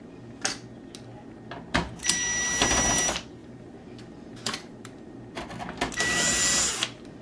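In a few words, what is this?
electric screwdriver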